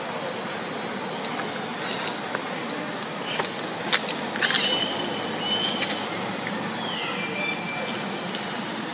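High-pitched insect drone in a forest: a steady whine that rises and falls in pitch about once a second over a background hiss. A few faint clicks and a couple of brief whistled calls come near the middle.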